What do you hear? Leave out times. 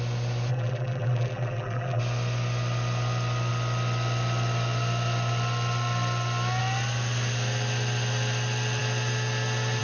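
Bench rig driving a belt-driven aluminium kart water pump through a water-flow test: a steady motor whine with a constant low hum, climbing in pitch as the pump speeds up from about 4,000 to over 7,000 RPM.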